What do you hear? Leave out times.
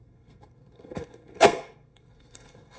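Takeout food packaging being handled: irregular rustling and crinkling with sharp clicks and knocks.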